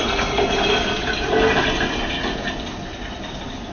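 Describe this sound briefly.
Water poured in a thin stream from a gooseneck kettle onto coffee grounds in a paper-filtered pour-over dripper.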